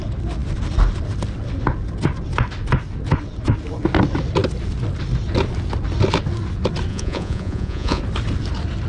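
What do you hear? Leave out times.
Chef's knife chopping watermelon on a plastic cutting board: irregular sharp knocks of the blade striking the board, over a steady low hum.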